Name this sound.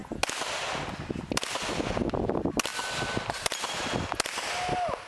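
gunshot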